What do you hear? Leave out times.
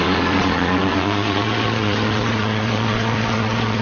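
Paratrike's paramotor engine and propeller running at idle.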